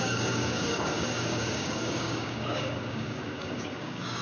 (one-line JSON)
{"title": "Delancey St, New York, NY, USA - Waiting for the J train", "date": "2022-03-07 23:05:00", "description": "Waiting for the J train at Delancey Street/Essex Street station.", "latitude": "40.72", "longitude": "-73.99", "altitude": "10", "timezone": "America/New_York"}